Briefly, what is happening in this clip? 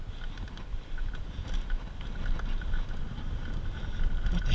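Mountain bike riding fast down a steep dirt trail: wind buffeting the microphone with tyres on dirt and the bike rattling over the ground.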